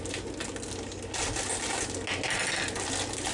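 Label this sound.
plastic wrap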